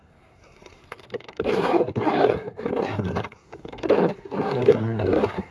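Minelab gold metal detector sounding its target signal through its speaker: about five loud, wavering tones in a row as handfuls of dirt are passed over the coil. The signal comes from a small gold nugget in the dirt.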